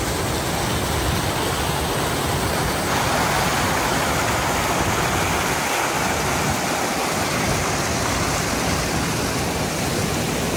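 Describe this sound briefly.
Mountain stream rushing over boulders.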